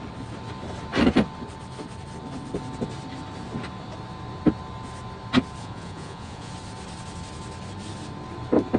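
Wooden checkerboard knocking against a perforated workbench top as it is turned and set down: a handful of sharp wooden knocks, the loudest about one and a half seconds in and again about eight and a half seconds in.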